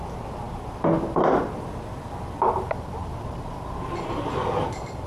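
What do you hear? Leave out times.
Metal hand tools and transmission parts knocking on a wooden worktable during gearbox teardown.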